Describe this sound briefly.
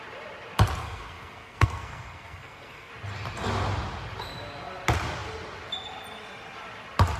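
Basketball bouncing on a hardwood gym floor: about five sharp, echoing bounces spread through the clip, with one fainter bounce between the last two.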